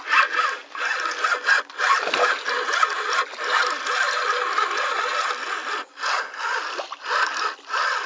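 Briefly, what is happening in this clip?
Spinning reel being cranked, a continuous gritty whirring of the gears as line is wound in on a retrieve, with a few short pauses.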